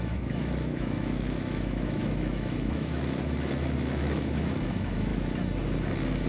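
Stels snowmobile engine running steadily as the machine drives slowly over snow.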